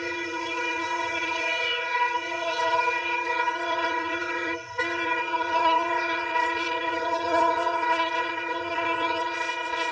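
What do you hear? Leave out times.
Diesel locomotive's multi-tone horn sounding in long, steady blasts.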